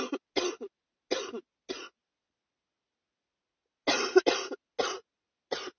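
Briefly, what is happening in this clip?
A person coughing in two fits: about six coughs in quick succession that grow weaker.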